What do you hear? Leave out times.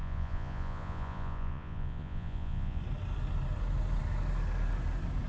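Road and engine noise of a 2022 Kia K8 with its 2.5-litre four-cylinder petrol engine, heard from inside while it drives in town: a steady low rumble with some passing swells.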